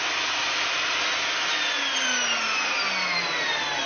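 Electric motor of a workshop machine running at speed, then switched off about one and a half seconds in and winding down, its whine falling steadily in pitch.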